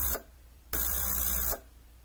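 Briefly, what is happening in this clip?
GERCY 800 ml ultrasonic jewelry cleaner running in pulses, after a faint button click.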